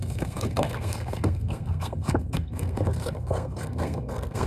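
Scissors cutting paper to trim the edges of a cutout: a string of short, irregular snips.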